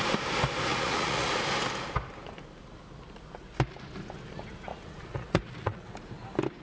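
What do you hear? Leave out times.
Aerial fireworks going off. A loud, steady rush of noise fills most of the stretch.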